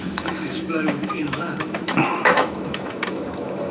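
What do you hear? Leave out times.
Scattered light clicks and taps of fingers and a screwdriver on the metal chassis and expansion cards of a vintage 486 server as the cards are worked loose.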